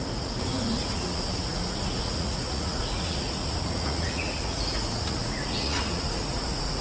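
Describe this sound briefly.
Steady high-pitched drone of forest insects, with short scattered bird chirps over it.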